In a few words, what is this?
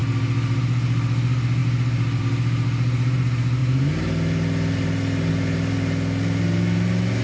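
motorcycle engine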